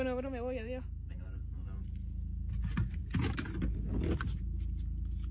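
Inside a car, a steady low engine-like hum runs throughout. Sharp clicks and rattles come from the interior door handle and latch being worked, most of them between about two and a half and four and a half seconds in.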